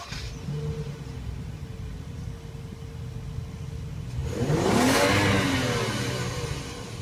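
2014 BMW 535i's 3.0-litre turbocharged straight-six idling steadily through its exhaust, then revved once about four and a half seconds in, the pitch rising and falling back to idle.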